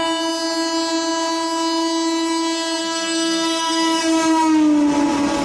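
WAP-7 electric locomotive's horn held in one long blast as the train approaches at speed; its pitch drops about four and a half seconds in as the locomotive passes. The rush and rumble of the coaches going by follow.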